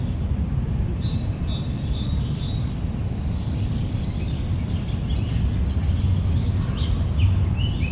Ogród Saski, Warszawa, Polska - Under the Temple of Vesta in the Saxon Garden
A peaceful afternoon in the Saxon Garden in Warsaw - chirping birds - starlings - crows - passing people - bicycles.
Recording made with Zoom H3-VR, converted to binaural sound